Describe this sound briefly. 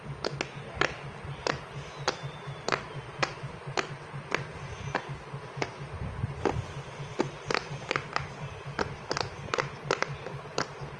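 Fingers pressing down the bubbles of a large silicone push-pop fidget toy one after another.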